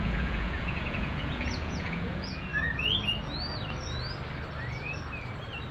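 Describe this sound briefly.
Rushing river water hissing steadily.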